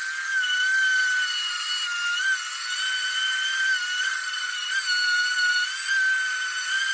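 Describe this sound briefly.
Electric random orbital sander running against a wooden guitar body with a steady high whine.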